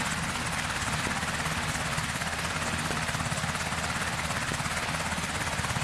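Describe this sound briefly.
MH-60S Seahawk helicopter's rotor and twin turboshaft engines running steadily as it approaches, hovers and sets down on a ship's flight deck.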